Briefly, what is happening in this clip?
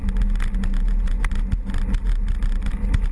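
An off-road vehicle's engine running steadily on a dirt trail, with heavy wind rumble on the microphone and scattered rattles and clicks.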